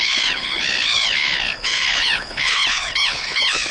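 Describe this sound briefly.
A colony of brown-hooded gulls calling.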